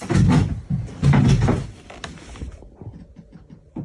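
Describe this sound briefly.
Handling noise from a plastic camera drone being grabbed and shifted on a bed.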